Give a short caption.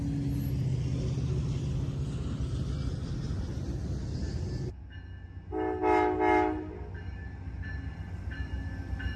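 Train air horn sounding a short toot.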